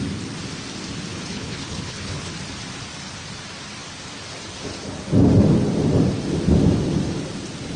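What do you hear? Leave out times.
Steady rain with rolling rumbles of thunder over it.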